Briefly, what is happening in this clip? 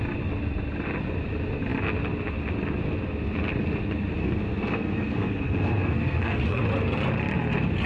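Vintage racing motorcycle engine running at low speed, heard from a camera mounted on the bike with wind buffeting the microphone.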